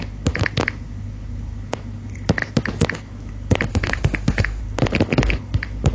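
Typing on a smartphone's on-screen keyboard: a string of irregular, quick clicking taps over a low steady hum.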